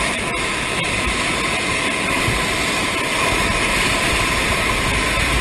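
Whitewater rapids rushing around an inflatable raft: a steady, even wash of water noise.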